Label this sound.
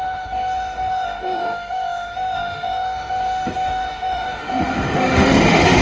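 level crossing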